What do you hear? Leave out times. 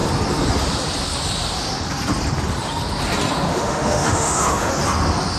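Go-kart driving hard around an indoor track: steady running noise from the kart with a faint whine, and tyres squealing at times through the corners.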